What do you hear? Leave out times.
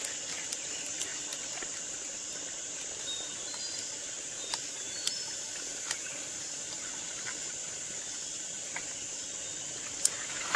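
Steady high chirring of insects with scattered light clicks.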